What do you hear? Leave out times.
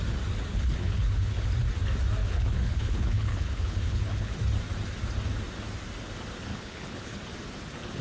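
Heavy steady rain with thunder rumbling.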